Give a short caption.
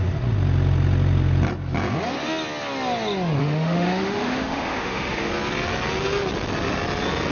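A vehicle engine on a drag-strip run, heard from the moving vehicle: it runs low and steady.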